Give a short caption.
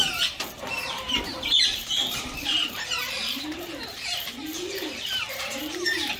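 Indian ringneck parakeets squawking and screeching in quick runs of sharp, high calls.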